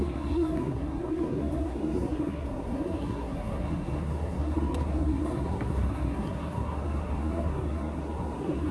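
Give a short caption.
Escalator machinery running: a steady mechanical drone with a low rumble and a constant hum.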